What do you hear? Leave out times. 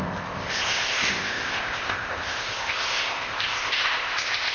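Ice hockey game ambience in a rink: a steady wash of play noise.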